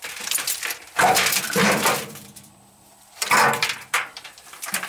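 Hands rummaging through shredded wet clothing and broken plastic and metal fragments in a bullet-riddled clothes dryer drum: rustling and clattering of debris, in four bursts.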